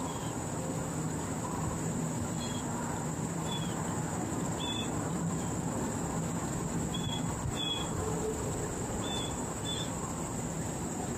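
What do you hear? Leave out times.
A steady, high insect drone, like crickets calling, with short bird chips scattered irregularly throughout.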